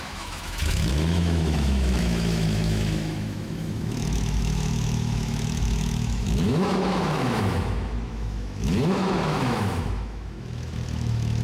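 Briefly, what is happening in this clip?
Porsche 997.1 GT3 RS's 3.6-litre Mezger flat-six, fitted with an iPE exhaust, being revved while parked.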